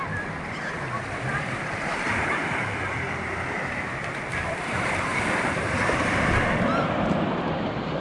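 Small waves washing onto a sandy beach, with wind buffeting the microphone and the scattered voices of people in the water and on the shore. A low hum runs underneath.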